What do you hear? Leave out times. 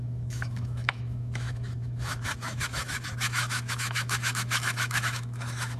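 Wax crayon rubbed quickly back and forth across a sheet of paper laid over an engine part, taking an imprint of its outline for a gasket. The scratchy strokes come in three spells, with short pauses between them.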